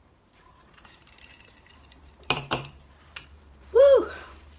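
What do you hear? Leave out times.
A woman eating and drinking.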